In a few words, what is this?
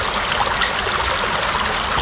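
water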